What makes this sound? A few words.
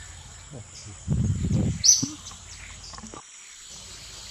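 bird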